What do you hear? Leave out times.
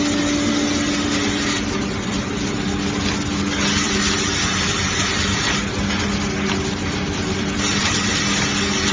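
Automatic band saw cutting machine for maxi-roll tissue and hand towel paper running.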